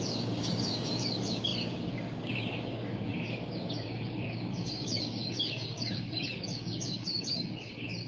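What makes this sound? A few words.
bird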